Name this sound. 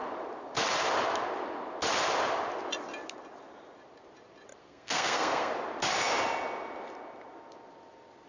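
pistol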